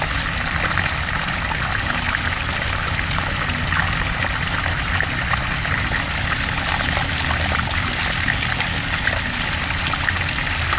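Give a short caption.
Water pouring steadily from the open end of a pipe, splashing onto the ground and plants below.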